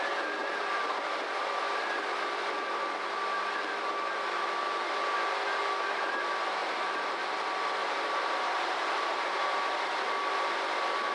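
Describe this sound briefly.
Tobu Railway electric commuter train running at speed, heard from inside the front car: a steady rush of wheel and rail noise with a faint motor whine that creeps slightly up in pitch.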